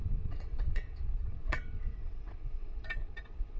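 Wind buffeting the microphone as a low rumble, with a series of sharp knocks and clicks as a wooden target board is set into a metal target stand and a paper target is fixed to it.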